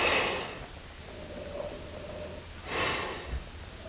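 Two short, faint sniffs through the nose, about three seconds apart, as a man noses whisky from a tasting glass held under his nose.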